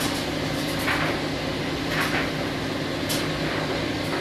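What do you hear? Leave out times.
A steady low machine hum, like a household appliance or fan.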